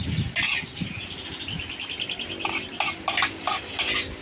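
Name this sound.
spoon on plate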